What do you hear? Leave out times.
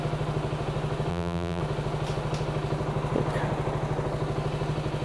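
KTM Duke 200's single-cylinder engine idling steadily while the bike stands still.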